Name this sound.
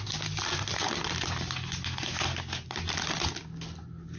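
foil wrapper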